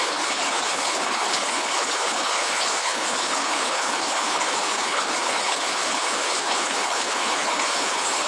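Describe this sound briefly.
Steady rain falling, an even hiss with scattered light drop ticks.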